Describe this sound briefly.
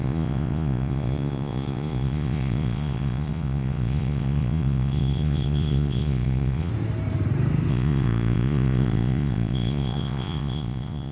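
A motor vehicle's engine running steadily at road speed, with tyre and wind noise.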